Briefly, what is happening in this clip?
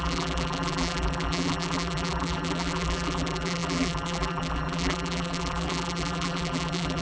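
Helicopter engine and rotor running steadily: a loud, even drone with a strong low hum and no change in pitch.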